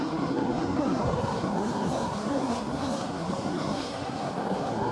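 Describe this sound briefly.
Jet engines of airliners on final approach and landing.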